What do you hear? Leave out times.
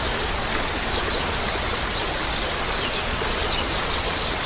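Creek water running with a steady rush, with small birds chirping and twittering over it throughout.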